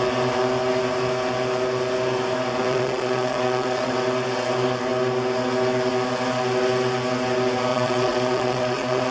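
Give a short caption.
The DLE-20 two-stroke gasoline engines of a giant-scale B-24 model bomber running together at a steady speed during a ground engine check, with propellers turning.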